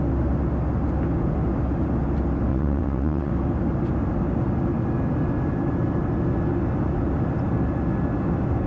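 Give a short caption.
Steady roar of an airliner's jet engines and airflow heard from inside the cabin during the climb after takeoff, with a faint high whine that comes and goes.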